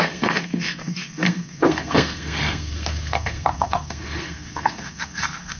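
Scattered light knocks, taps and rubbing of plastic as an oil funnel is handled and lifted out of an engine's oil filler neck.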